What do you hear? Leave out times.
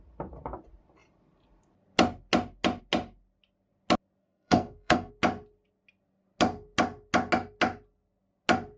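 Metal parts of a bottle corker being worked during assembly.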